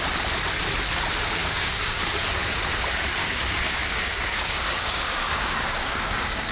Tianmu 天母水管路古道, Shilin District - Trail
Trail, Stream, Cicadas, Sony PCM D50 + Soundman OKM II
Taipei City, Taiwan